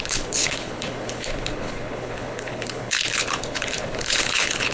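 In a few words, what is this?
card pack wrapper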